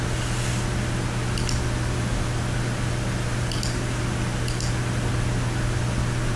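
Computer mouse double-clicking three times, each a quick pair of sharp clicks, over a steady low hum.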